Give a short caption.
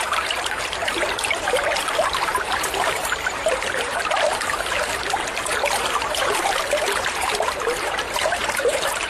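Running water, a steady trickling and splashing like a stream, with no breaks.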